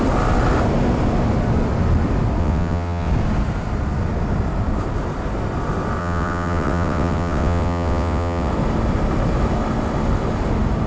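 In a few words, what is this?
motorcycle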